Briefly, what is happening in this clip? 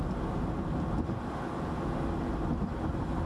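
Steady cabin noise of a car cruising at highway speed: a constant low road rumble heard from inside the car.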